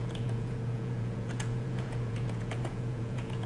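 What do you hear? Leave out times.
Typing on a computer keyboard: a steady run of irregular keystroke clicks, over a constant low hum.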